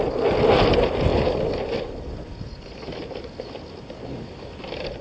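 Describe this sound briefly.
Water rushing and splashing along the hull of a Hobie Adventure Island sailing kayak under sail.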